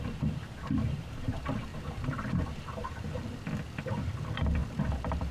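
Water slapping against a small boat's hull in irregular low thumps, with wind buffeting the microphone.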